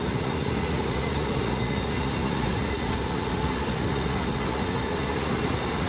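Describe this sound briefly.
Combine harvesters running while harvesting corn: a Case IH 8250 combine's engine and threshing gear make a steady drone with high, steady whines.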